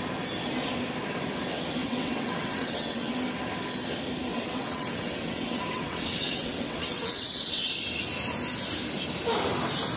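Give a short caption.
Cars of a Union Pacific mixed freight train rolling past: a steady rumble of steel wheels on rail.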